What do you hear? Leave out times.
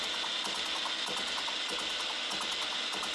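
Brown & Sharpe No. 2 light universal milling machine face-milling with a 5-inch carbide-tipped shell mill turning at about 95 rpm: a steady, evenly repeating chopping as the inserts cut into the metal workpiece, over the running machine.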